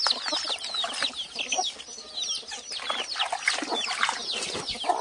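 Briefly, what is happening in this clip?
A flock of chickens peeping and clucking.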